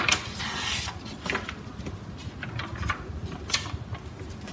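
Paper handling as a picture book is opened and its pages turned: a short paper swish near the start, then faint rustles and light clicks.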